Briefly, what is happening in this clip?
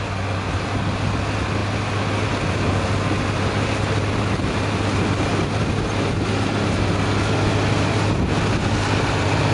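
Deutz-Fahr Agrotron TTV 620 tractor engine running steadily while pulling a disc tillage implement through the soil. It grows gradually louder as the tractor comes close.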